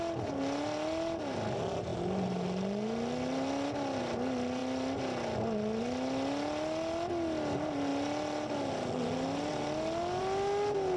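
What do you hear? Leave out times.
Demolition derby car's engine, exhausting through open stacks straight up out of the hood, revving up and down over and over.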